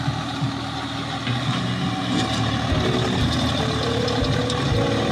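Swaraj tractor's diesel engine running steadily under load as it pulls a tillage implement across a field.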